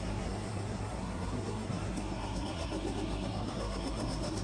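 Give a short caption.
Loud, steady industrial machinery noise inside a ship's hull under construction at a shipyard, with a low hum.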